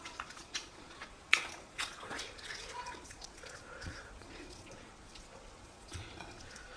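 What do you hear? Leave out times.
Close-miked eating sounds: a mouthful of white rice and chicken stew being chewed, with many short, sharp, wet mouth clicks and smacks.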